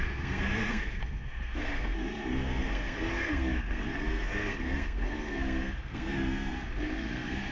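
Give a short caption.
Enduro dirt bike engine working hard up a steep climb, revving up and falling back again and again as the throttle is worked.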